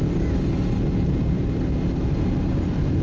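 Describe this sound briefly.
Boeing 777-300ER's GE90 turbofans at takeoff thrust, heard from inside the cabin: a loud, steady roar with a few steady whining tones over a deep rumble from the wheels on the runway, through the takeoff roll and liftoff.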